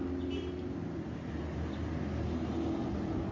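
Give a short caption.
Steady low engine drone, a motor running nearby.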